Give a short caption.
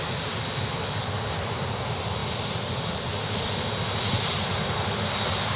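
British Airways Boeing 737-400's CFM56 jet engines running, a steady rushing noise with a high whine that grows louder as the airliner comes closer along the runway.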